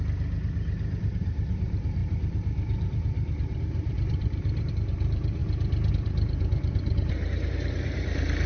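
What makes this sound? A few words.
engine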